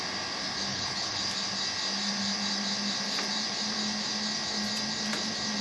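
Steady electrical hum and high hiss of workshop background noise, the hum a little stronger from about one and a half seconds in, with a few faint ticks as a charging cable is handled.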